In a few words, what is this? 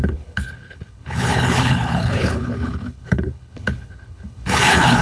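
knife sharpening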